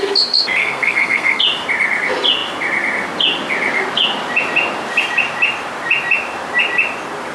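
A small songbird singing: quick series of short, high chirps and brief trills, repeated phrase after phrase.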